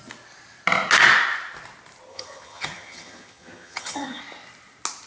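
A plastic toy-packaging wrapper torn open in one sharp rip about half a second in, followed by faint rustling and small taps. A child says a brief "Oh" near the end.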